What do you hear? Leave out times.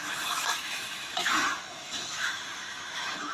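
Metal spatula stirring and scraping spice-coated chicken pieces around a metal wok while the paste sizzles in the pan.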